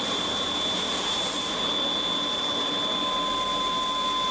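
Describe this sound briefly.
CNC bed milling machine drilling with a 14 mm carbide drill under coolant spray, its spindle giving a steady high whine over the cutting and spray noise.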